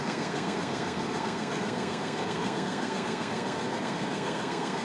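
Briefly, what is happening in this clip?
Aillio Bullet induction coffee roaster running mid-roast: steady drum and fan noise.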